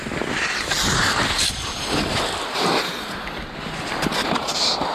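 Skis scraping over packed snow with wind buffeting the microphone in uneven surges, then a few sharp knocks in the second half.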